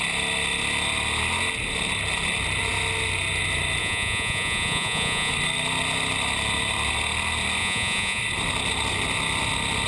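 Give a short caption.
Off-road motorcycle engine running under way on a dirt road, its pitch rising and falling as the rider works the throttle and gears, under a steady hiss.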